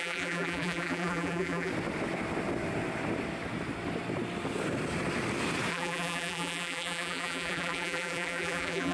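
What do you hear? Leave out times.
Small ocean waves washing in over sandy shallows at the shoreline.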